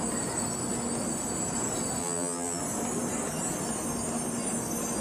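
N700-series Shinkansen train rolling slowly along the platform as it comes in to stop. It makes a steady rumble with a low hum and a faint high-pitched brake squeal.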